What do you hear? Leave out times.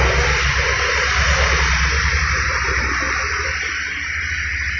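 Diesel engines of loaded sugarcane trucks running hard at full throttle as they pass one after another through a bend, a pulsing low rumble under a loud hiss.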